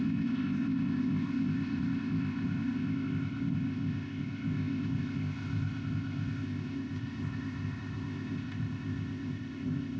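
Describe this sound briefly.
Claas Dominator combine harvester, converted for pumpkin threshing, running steadily as it works through the field: a loud, even engine and threshing drone with a strong low hum.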